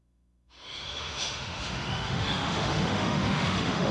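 Boeing 727 jetliner's engines running loud as it moves fast down the runway. The jet noise comes in suddenly under a second in, with a high whine rising slightly in pitch.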